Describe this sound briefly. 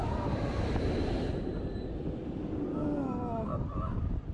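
On-ride sound of a Premier Rides SkyRocket II roller coaster: wind rushing over the microphone and the train rumbling on the track.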